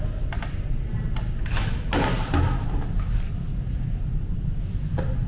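Handling noise: a few short knocks and clatters as a hair dryer and small boxed toiletries are lifted and set down on a counter, the loudest about two seconds in and again near the end, over a steady low hum.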